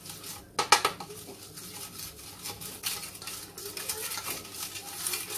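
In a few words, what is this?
spatula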